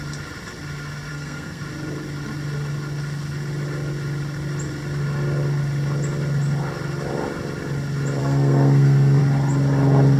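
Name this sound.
vehicle engine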